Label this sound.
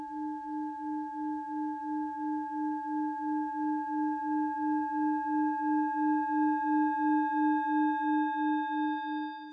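ringing tone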